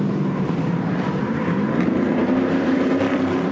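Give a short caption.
Several Stadium Super Truck race engines running together in a tight pack, their overlapping pitches rising and falling as the drivers accelerate and lift through the corners.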